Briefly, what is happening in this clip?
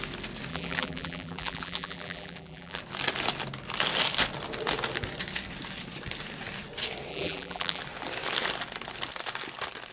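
Clear plastic zip bags of diamond-painting drills crinkling as they are handled and gathered up off a film-covered canvas.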